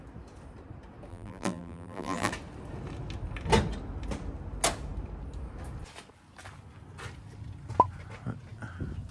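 Several sharp clunks and knocks from the cab of a small Hino Dutro dump truck being opened up to reach the engine, the loudest about three and a half seconds in. A low rumble sits underneath until about five and a half seconds in.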